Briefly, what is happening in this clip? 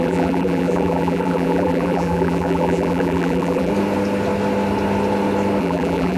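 Hoover Nextra front-load washing machine turning its drum of wet towels, the motor humming steadily.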